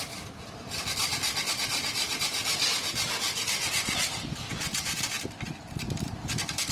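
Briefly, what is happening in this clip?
Dry toast being rubbed on a metal grater to make breadcrumbs: a continuous rasping scrape, broken by a few short pauses.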